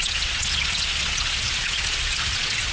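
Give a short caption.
Gentle steady rain falling on a lake, a dense patter of small drops.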